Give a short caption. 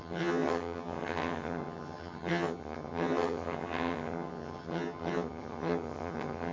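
Mercedes CLS 63 AMG twin-turbo V8 exhaust, fitted with Supersprint downpipes and a stage 2 tune, being revved while stationary.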